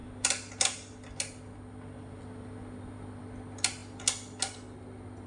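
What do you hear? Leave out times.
Detent clicks of an analog oscilloscope's rotary selector knobs being turned: sharp, irregular clicks, sometimes several in quick succession, over a steady low electrical hum.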